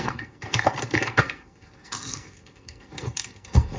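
Quick, irregular light clicks and taps of small hard objects, pausing for about a second midway, with a louder knock near the end.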